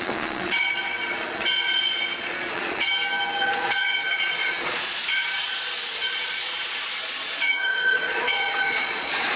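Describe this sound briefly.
Steam locomotive moving slowly.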